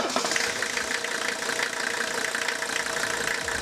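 A diesel engine idling steadily, with a fast ticking clatter. It cuts in suddenly at the start.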